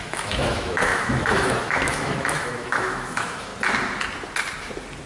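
Table tennis ball bouncing repeatedly, about two sharp pings a second, each with a short ring; the loudest comes about two thirds of the way through.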